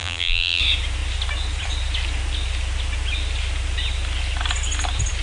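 Outdoor ambience over a steady low electrical hum, with one short bird call about half a second in and faint high chirps and a few soft knocks near the end.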